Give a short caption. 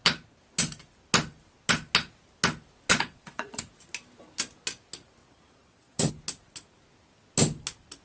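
Hand hammer blows on a red-hot steel axe head on an anvil, some landing on a handled punch held against the hot steel; several blows leave a bright metallic ring.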